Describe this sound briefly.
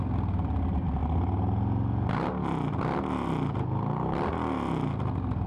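2020 Harley-Davidson Street Bob's Milwaukee-Eight 107 V-twin breathing through a freshly installed Bassani Road Rage 2-into-1 exhaust.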